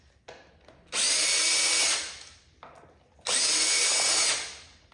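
Power drill driving a T25 Torx bit, backing out the top cover bolts. It runs twice for about a second each time, and each run fades out as the motor winds down. Light clicks come between the runs.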